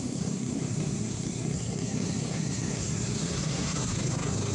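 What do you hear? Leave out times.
Motorcycle engine running close by.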